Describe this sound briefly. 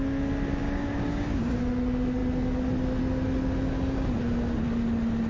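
Suzuki GSR 600's inline-four engine running at steady cruising revs, heard from the rider's seat with wind rushing over the microphone.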